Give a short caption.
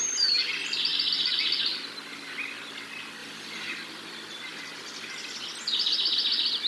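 Songbirds singing in the surrounding trees.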